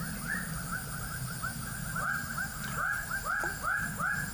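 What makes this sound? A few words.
animal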